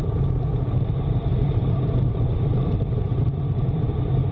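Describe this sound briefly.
Steady, loud wind rushing over the microphone of a camera on a road bike descending at speed, with a few brief clicks.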